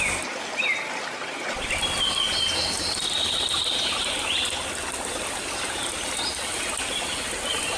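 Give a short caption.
Small birds chirping over and over, in short quick calls, with a knife tapping against a wooden cutting board as chilies and shallots are sliced.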